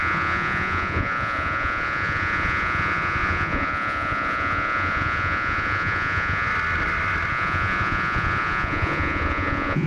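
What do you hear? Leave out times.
Aprilia RSV Mille's 998 cc V-twin under hard acceleration on a race track, recorded onboard with wind rush: the revs climb in long rising sweeps, each upshift a quick drop in pitch.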